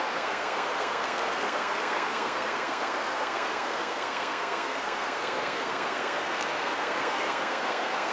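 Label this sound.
river water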